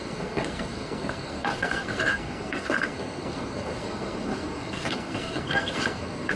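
Irregular short clinks and scrapes in several clusters, some with a brief ringing note, like hard objects knocked and rubbed together. A faint, steady, high insect drone runs underneath.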